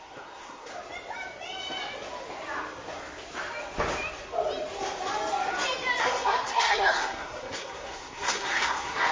Defalque school, young children are playing on the playground, waiting for their parents to come.
Court-St.-Étienne, Belgium, 18 September, ~16:00